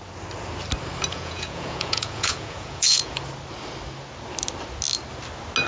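Metal hand tools clinking and rattling: a socket on an extension and handle being picked up and fitted onto the outboard propeller's castle nut, in a scatter of sharp clicks with a louder short clatter about two and a half seconds in.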